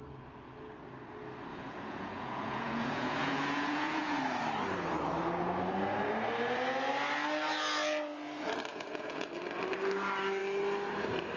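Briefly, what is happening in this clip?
Ferrari Testarossa's 4.9-litre V12 breathing through a Fuchs exhaust with race pipes, loud, accelerating hard and revving, its pitch climbing and dropping through gear changes across several passes.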